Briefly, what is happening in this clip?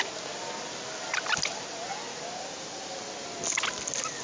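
Irregular clusters of sharp clicks and rustles close to the microphone, from handling a spinning rod and reel.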